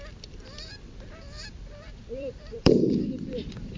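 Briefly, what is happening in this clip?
Geese honking repeatedly.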